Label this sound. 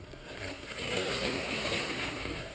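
parachute fabric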